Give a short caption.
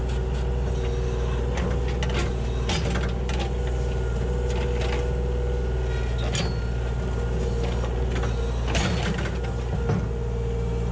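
Kubota KH-60 mini excavator's diesel engine running steadily under work, with scattered knocks and scrapes as the bucket digs dirt and wood around a large stump.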